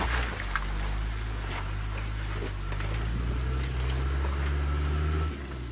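Land Rover Defender pickup's engine pulling hard under load as it climbs a wet, rocky gully, held at steady revs and then easing off near the end. A few sharp knocks from the rocks under the wheels sound over it.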